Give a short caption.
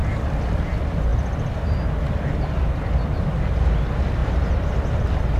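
Steady low rumble of a high-speed ferry's engines as it approaches along the canal.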